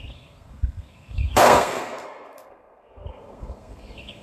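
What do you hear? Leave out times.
Sig Sauer P226 pistol fired slow and deliberate, one aimed shot at a time.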